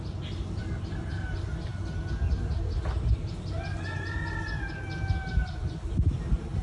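A rooster crowing once, one long call of about two seconds that sags slightly at the end, over a steady low rumble.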